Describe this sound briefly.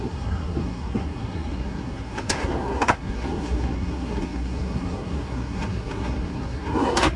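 Steady low drone of a Boeing 777-300ER's cabin air and ventilation.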